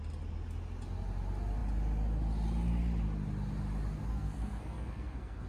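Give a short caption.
Road traffic.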